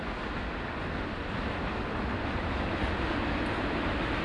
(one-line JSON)
{"title": "cologne, gladbacherstrasse, an bahnstrecke", "date": "2008-09-18 12:52:00", "description": "vorbeifahrt von Güterzug und S-Bahn nachmittags\nsoundmap nrw - social ambiences - sound in public spaces - in & outdoor nearfield recordings", "latitude": "50.95", "longitude": "6.94", "altitude": "48", "timezone": "Europe/Berlin"}